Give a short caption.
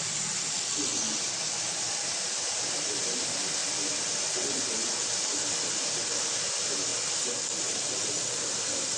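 Kitchen tap running steadily onto water spinach leaves in a pot of water as they are rinsed.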